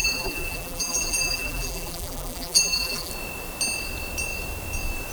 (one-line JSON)
{"title": "Unnamed Road, Chanaleilles, Frankrijk - cow bells and first snow", "date": "2015-10-07 10:53:00", "description": "October 2015, On a walk from Saugues to Le Sauvage. You can hear some wind in the recording. Top of a hill. Cows and small bells. First snow. And beside: many memories. (Recorded with ZOOM 4HN)", "latitude": "44.87", "longitude": "3.51", "altitude": "1209", "timezone": "Europe/Paris"}